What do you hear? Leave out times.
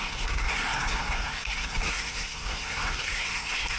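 Mountain bike rolling over a rough dirt and gravel track: tyre noise on loose stones, frame and parts rattling, with frequent small knocks and jolts and wind rumble on the camera microphone.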